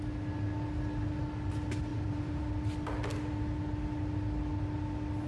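A steady mechanical hum from workshop equipment, a held tone over a low drone, with a few light metallic clicks about one and a half and two and a half seconds in.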